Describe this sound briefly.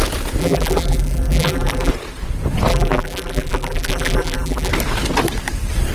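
Mountain bike descending at speed: tyres rolling and skidding over rock and packed dirt, with frequent knocks and rattles as the bike hits bumps, under steady wind buffeting on the microphone.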